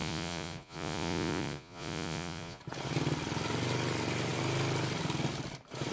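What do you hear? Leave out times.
A1 longarm quilting machine stitching.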